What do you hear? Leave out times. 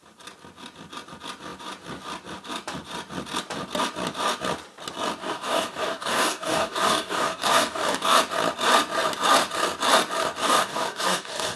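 Handsaw cutting by hand into a wooden board.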